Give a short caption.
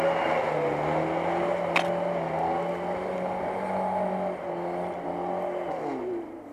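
Lada Niva's engine revving hard under load while driving through deep mud, its pitch wavering and stepping with the throttle.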